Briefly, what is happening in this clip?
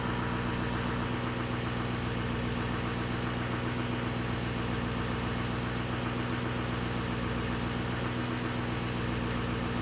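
GMC 3500 pickup's engine idling steadily.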